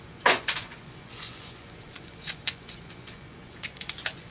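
Irregular clicks, taps and crackles of the sawn-open casing of an old carbon-zinc 6-volt lantern battery being handled and pried at by hand. The loudest click comes about half a second in, and a quick cluster of clicks comes near the end.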